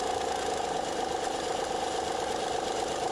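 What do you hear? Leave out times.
Honda 3.5-litre V6 idling with a fast, steady ticking, knocking rattle from the front of the engine: the chatter of a failing hydraulic timing belt tensioner that has leaked its fluid and no longer holds pressure on the tensioner pulley.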